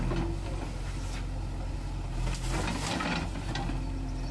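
JCB 3DX backhoe loader's diesel engine running steadily, with a few sharp knocks a little past halfway.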